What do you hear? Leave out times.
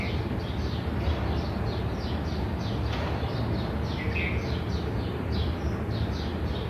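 Marker tip squeaking on a whiteboard in rapid short strokes while hatching lines, over a steady low hum.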